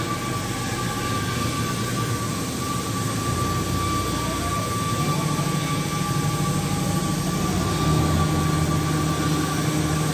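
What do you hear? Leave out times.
CNC cutting torch burning through thick steel plate: a steady jet-like hiss with a steady high-pitched tone running through it.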